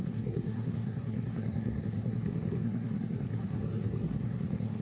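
Alfa Romeo engine idling steadily through a twin slash-cut exhaust, a deep throaty note with an even pulse. A light clatter comes from one hydraulic tappet that is a little bit noisy, put down to the engine having stood unused for a while.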